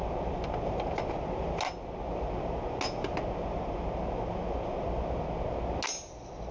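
An AR-15 being reloaded: light clicks of magazine handling, then a sharp clack about five and a half seconds in as the magazine goes into the well. Sharp cracks about one and a half and two and a half seconds in sound over a steady low rumble.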